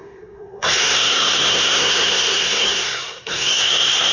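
Electric mini food chopper blending yogurt with chopped herbs and garlic, run in two pulses: its motor starts with a high whine about a second in, winds down and stops after a couple of seconds, then starts again at once.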